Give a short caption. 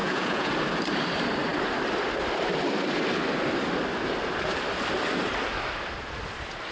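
Sea waves washing and surging among concrete tetrapod breakwater blocks, with wind buffeting the microphone.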